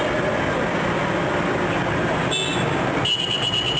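Loud, steady street traffic noise. A high-pitched squeal joins about three seconds in.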